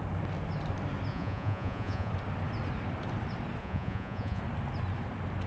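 Footsteps walking on the concrete riverbed over a steady low rumble, with a small bird giving short high chirps over and over, about once a second.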